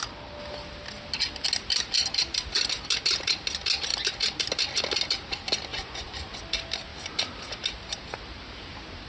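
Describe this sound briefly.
Light clicks, taps and scraping from handling a Coleman hot sandwich maker.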